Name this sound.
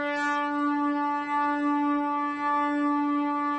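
train horn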